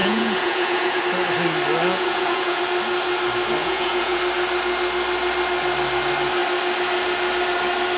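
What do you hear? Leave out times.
CNC router spindle running steadily at high speed, a single-flute 6 mm end mill cutting aluminium plate, over the steady rush of a vacuum hose sucking up the chips.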